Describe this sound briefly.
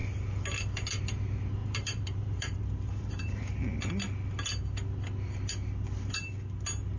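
Steel combination wrench clinking against a nut on a truck air-brake chamber's push rod as the nut is worked loose, many sharp metallic clicks at irregular intervals. A steady low hum runs underneath.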